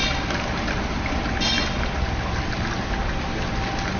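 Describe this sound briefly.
Electric stirrer of a 200-litre mild steel mixing tank running steadily, its motor humming over a low rumble while the liquid swirls in a deep vortex.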